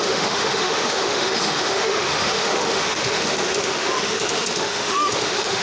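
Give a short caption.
Miniature ride-on train running along its small-gauge track, a steady rumble and clatter of wheels on rail.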